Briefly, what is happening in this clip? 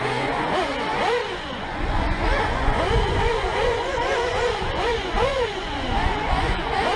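Several radio-controlled off-road racing cars revving, their motors' pitch rising and falling over and over as they accelerate and brake through the track's corners.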